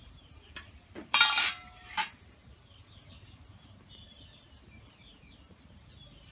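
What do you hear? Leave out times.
Metal kitchenware clanking against a steel cooking pot a few times, some with a short ringing tail.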